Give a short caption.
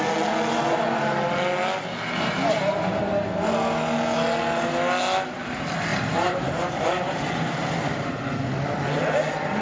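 Several banger-racing cars' engines revving hard at once.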